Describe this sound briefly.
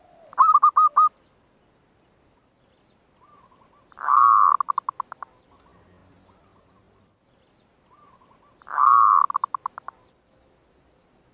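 Zebra dove (perkutut) calling.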